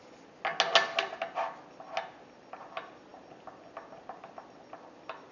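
Steel Starrett X block (V block) rocking on a lathe bed's V-way, metal clinking on metal: a quick cluster of clicks with a short ring about half a second in, then lighter ticks. The rock is the sign that the block is not quite square, which the owner guesses might be 89 and a half degrees.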